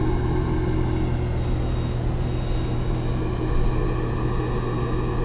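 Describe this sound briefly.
Ambient room noise resonating inside cardboard paper tubes capped at one end, picked up by a sensitive microphone held at the tubes' open mouths: a steady, hollow, seashell-like hum. Its tone shifts slowly as the microphone moves from one tube to the next.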